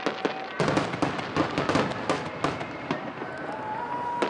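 Aerial fireworks bursting: a rapid run of sharp cracks and pops, densest between about one and three seconds in.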